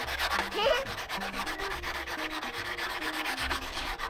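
Sandpaper rubbed back and forth by hand on the bare-metal cut end of a Royal Enfield Continental GT 650's rear frame, in quick, even strokes, taking off burrs left by an angle grinder.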